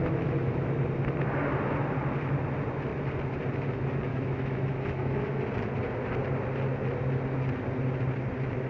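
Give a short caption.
Motorcycle engine running at a steady speed, with road and wind noise.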